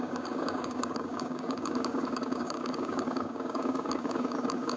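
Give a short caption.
Ducati Hypermotard's V-twin engine running steadily while the motorcycle is ridden along a dirt forest track, its pitch holding nearly even throughout.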